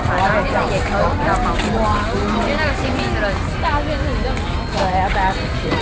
Sanchong, New Taipei city - SoundWalk
5 October 2012, ~22:00